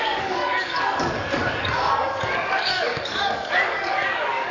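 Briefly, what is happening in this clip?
Live basketball game sound in a gym: a crowd's voices chattering and calling out, echoing in the hall, with a basketball dribbled on the hardwood floor in several thuds.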